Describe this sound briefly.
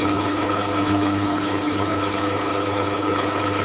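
Electric drill running steadily at about 500 rpm, a constant hum with several steady tones, while a 1.5 mm bit bores into the head of a socket-head cap screw to make a safety-wire hole.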